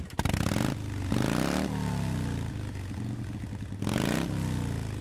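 Motorcycle engine running, with a few sharp clattering knocks at the start. It is revved twice, about one and a half seconds in and again about four seconds in, each rev climbing in pitch and then falling back to a steady idle.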